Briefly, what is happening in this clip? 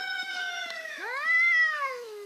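Domestic cats yowling in a standoff before a fight.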